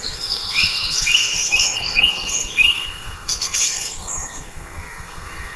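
Metal spoon stirring and scraping frying onion-tomato masala in a large aluminium pot. A bird chirps a quick run of short, repeated notes in the background about a second in.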